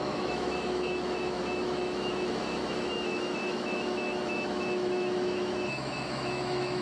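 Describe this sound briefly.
Boat travel lift's engine running steadily while it carries a yacht.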